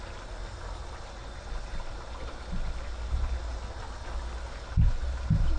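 Chicken curry simmering in a pan, a steady soft bubbling, with a couple of dull thumps near the end as broccoli florets are dropped in.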